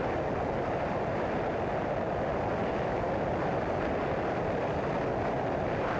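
Bristell NG5 light-sport aircraft in flight: its engine and the rush of air past an outside-mounted camera make a loud, steady noise with no clear engine pitch.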